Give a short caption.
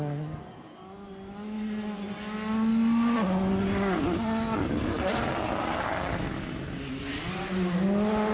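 Turbocharged rally cars driven hard on a gravel stage, one after another: each engine revs up and drops again and again through quick gear changes and lifts off the throttle, with tyres scrabbling on the loose surface.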